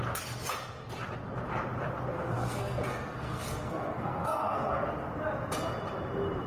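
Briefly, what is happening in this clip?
Longsword blades clashing now and then: scattered sharp metallic clinks with a brief ring, over indistinct background voices.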